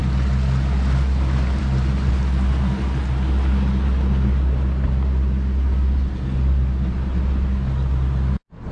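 Motorboat engine running steadily under way, with wind and rushing water over it. The sound cuts off abruptly near the end and gives way to a much quieter stretch.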